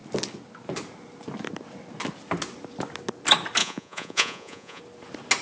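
A series of irregular sharp clicks and knocks, a dozen or so, over a faint steady hum.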